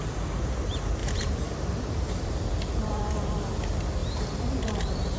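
Outdoor crowd ambience: a steady low rumble with faint background voices, a couple of sharp clicks, and small chirping bird calls near the end.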